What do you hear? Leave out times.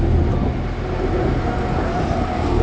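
Parking-lot tram pulling away, its engine and running gear giving a steady low rumble heard from an open passenger car.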